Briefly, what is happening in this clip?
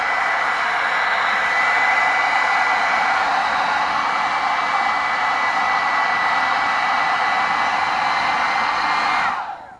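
Old hairdryer blowing air into a coal fire, running steadily with a thin high whine over the rush of air.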